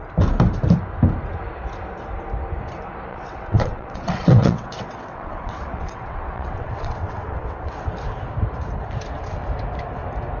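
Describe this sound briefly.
A horse's hooves thudding on a horsebox loading ramp and stepping on packed snow.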